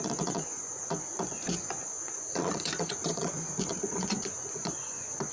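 Steady high-pitched drone of insects (crickets or cicadas), with irregular sharp clicks and knocks close by, loudest a little under one and a half seconds in and near the end.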